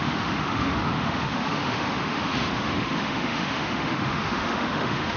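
Steady rush of wind buffeting the microphone, mixed with the wash of sea surf.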